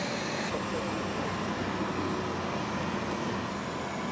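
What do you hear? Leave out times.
Turbofan jet engines of a Boeing 757 (the US Air Force C-32) running on the apron.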